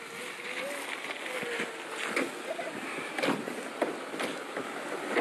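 Steady rushing outdoor noise like wind or distant traffic, with a faint wavering tone in the first couple of seconds and four sharp knocks spread about a second apart through the second half.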